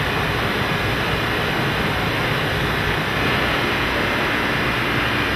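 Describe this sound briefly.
Steady factory-floor machinery noise: an even, continuous rush with a faint steady hum, from production equipment and air handling.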